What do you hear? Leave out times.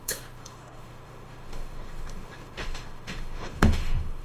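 Close-up eating sounds.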